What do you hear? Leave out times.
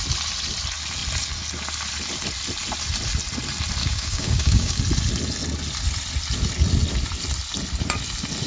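Whole fish frying in hot oil in a shallow iron pan over a wood fire, a steady sizzle throughout, with occasional low rumbles.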